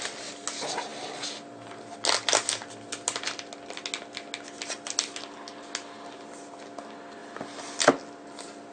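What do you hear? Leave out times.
Cardboard box and packaging being handled during an unboxing: rustling and crinkling of cardboard, paper and a plastic sleeve.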